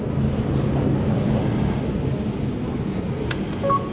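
Steady background din of a busy indoor hall, with a short high beep near the end as a button on a meal-ticket vending machine is pressed.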